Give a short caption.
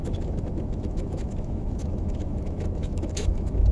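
Light, irregular ticking of falling snow pellets over a low outdoor rumble.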